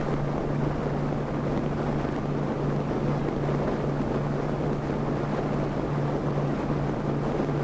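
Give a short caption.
Car driving at road speed, heard through a roof-mounted camera.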